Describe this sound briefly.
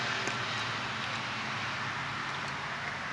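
Steady low rumble of road traffic, with a few light clicks of a utensil scraping inside a plastic food container.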